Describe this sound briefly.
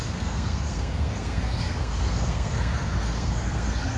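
Birds calling: many short, high chirps scattered throughout, and a few lower call phrases, over a steady low rumble.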